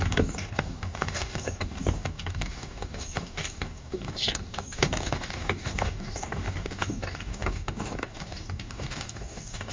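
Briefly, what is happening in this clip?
Pigeons pecking pelleted feed from a plastic feeder: a rapid, irregular patter of beak taps on the plastic and the pellets.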